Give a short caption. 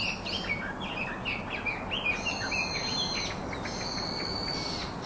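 Birds calling.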